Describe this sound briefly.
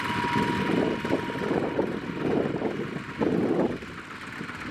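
Single-cylinder diesel engines of several two-wheel walking tractors running as they haul loaded trailers, the sound swelling and dropping unevenly.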